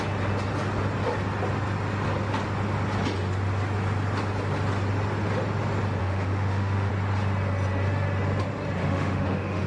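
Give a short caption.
Heavy track-laying machine running loudly and steadily with a low hum.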